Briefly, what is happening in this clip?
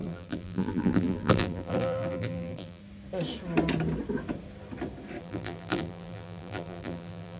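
Scattered metal clicks and knocks of an adjustable wrench gripping and turning a brass compression nut on a copper pipe, tightening a joint that is feared to leak, over a steady low hum.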